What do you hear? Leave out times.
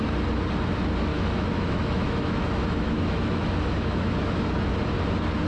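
TVS Apache 200 motorcycle's single-cylinder engine running at a steady cruise, under a constant rushing wind and road noise.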